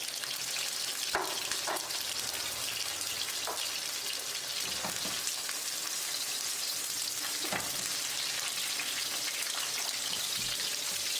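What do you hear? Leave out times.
Egg-white and cornflour-coated chicken strips shallow-frying in hot oil in a non-stick pan: a steady sizzle.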